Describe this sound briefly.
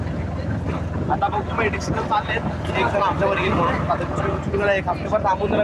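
Steady low engine drone and road noise inside the cabin of a moving bus, with voices talking over it throughout.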